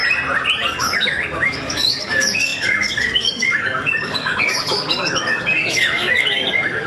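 White-rumped shamas singing at full power: rapid, varied whistled phrases from several birds overlapping without a break.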